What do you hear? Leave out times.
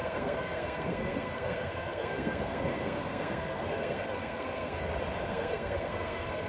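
Railway flatcars loaded with wind turbine blades rolling steadily past on a curve: steel wheels rumbling on the rails, with a steady ringing tone above the rumble.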